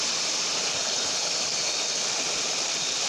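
River water rushing over rocks: a steady, even rush with a few faint clicks.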